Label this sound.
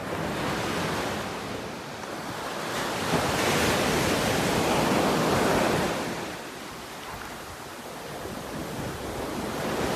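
ocean surf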